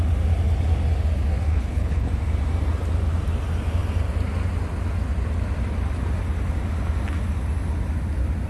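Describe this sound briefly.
City street traffic.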